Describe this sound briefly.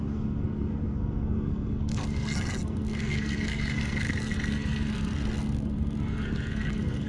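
A steady low mechanical hum throughout.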